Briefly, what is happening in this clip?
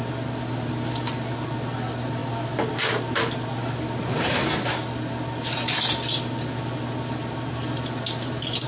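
Small glass jar of minced garlic being opened and a utensil clinking and scraping in it and against a plastic mixing bowl as the garlic is spooned out.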